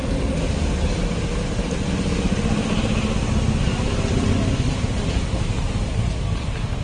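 Skewered spiral potatoes deep-frying in a tray of oil, a steady sizzle over a constant low engine-like rumble that is the loudest part of the sound.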